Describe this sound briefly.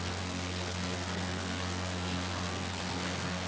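Engine of a small ground-effect craft running steadily at a constant pitch, under a heavy rush of wind and water noise.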